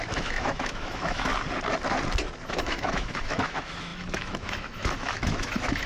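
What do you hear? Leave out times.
YT Decoy mountain bike rolling down a rocky trail: tyres grinding over rock and the frame and drivetrain clattering with frequent knocks on each rock hit.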